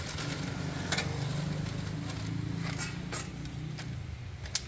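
Steady low rumble of street traffic, with a few short sharp scrapes and clinks over it.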